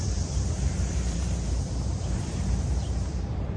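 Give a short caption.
Outdoor park ambience dominated by wind buffeting the microphone as a steady low rumble.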